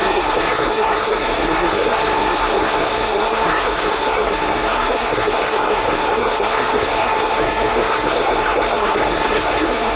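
Countertop blender motor running steadily, blending a liquid, with the lid held down.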